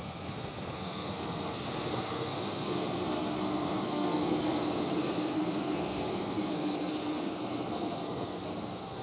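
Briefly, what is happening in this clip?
Two diesel-electric locomotives running coupled in tandem approach and pass: a steady engine rumble grows louder.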